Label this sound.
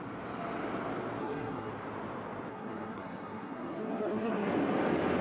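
subway train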